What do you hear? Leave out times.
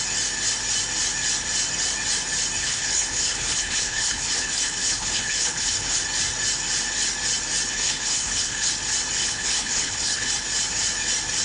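Aillio Bullet R1 V2 drum coffee roaster running, a batch of green coffee beans tumbling and rustling in the turning drum with a rapid, even swish over a steady hum. The beans are in the early drying phase, about a minute into the roast.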